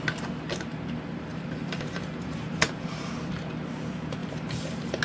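Hard plastic RC buggy parts clicking and tapping against the aluminium chassis plate as they are handled and fitted: a few scattered clicks, the sharpest about three seconds in, over a steady low hum.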